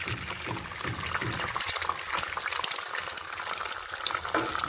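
Beaten egg sizzling and crackling in hot olive oil with fried garlic in a large pan, stirred with a spatula. A dense run of fine crackles with occasional louder pops.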